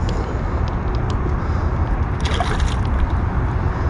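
A hooked shaari (emperor fish) splashing and thrashing at the water's surface, with a few small splashes early and one larger splash about two and a half seconds in, over a steady low rumble.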